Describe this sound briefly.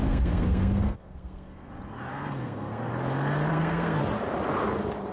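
Porsche Panamera driving a cone course.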